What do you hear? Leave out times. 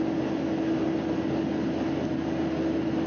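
Jet airliner cabin noise in the climb: the steady drone of the turbofan engines and airflow over the fuselage.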